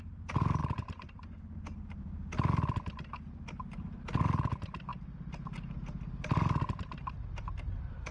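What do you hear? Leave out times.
Old David Bradley two-stroke chainsaw, long stored and primed with fuel poured in, being pull-started.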